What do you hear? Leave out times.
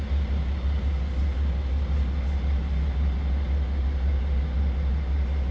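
Steady low rumble with a faint haze of room noise above it.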